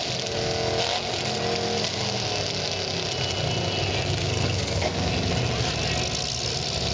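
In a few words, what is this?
car engine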